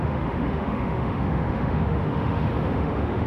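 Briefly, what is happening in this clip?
Road traffic on a seafront road: a continuous rush of passing cars.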